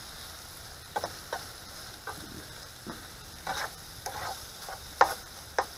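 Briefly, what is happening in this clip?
A spatula stirring sliced sausages, peppers and onions in a frying pan.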